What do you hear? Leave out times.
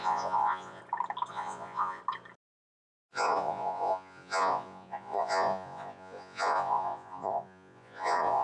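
Keurig single-serve coffee maker pumping hot water into a mug.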